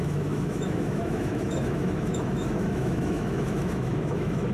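Inside a moving city bus: the steady low rumble and drone of the bus's engine and running gear as it drives along a street, with a few faint clicks and rattles from the cabin.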